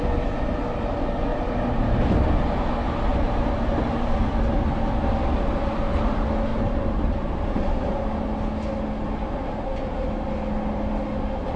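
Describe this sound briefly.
Running sound inside a JR East E231 series 800-subseries motor car: a steady whine from its traction motors, which a Mitsubishi IGBT inverter drives, over the rumble of wheels on rail.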